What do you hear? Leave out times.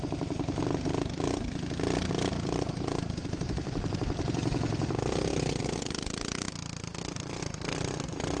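Small engine of a modified racing barstool, heard from a camera mounted on it, run hard around a dirt track.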